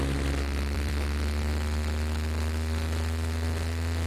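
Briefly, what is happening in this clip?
Yamaha WR155R's 155 cc single-cylinder four-stroke engine running through an aftermarket Norifumi Rocket 4 exhaust, held at fairly steady revs while riding.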